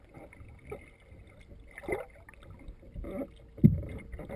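Hot tub water heard from below the surface: a muffled churning and bubbling with a faint steady hum, broken by a few dull thumps of a child moving through the water, the loudest about four seconds in.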